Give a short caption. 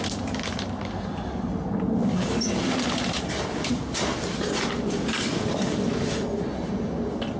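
Tent canvas rustling and flapping, with irregular knocks and scrapes as the metal tent bows are pushed out and set into position.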